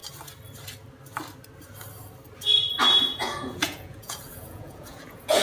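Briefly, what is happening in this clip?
Steel spoon stirring wet flaxseed in a steel bowl, with small scrapes and clinks.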